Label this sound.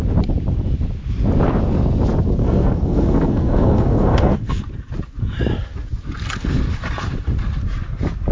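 wind noise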